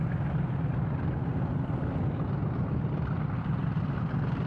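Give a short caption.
Two Class 50 diesel locomotives running under power as they pass, their English Electric 16-cylinder engines giving a steady deep drone. A higher whine.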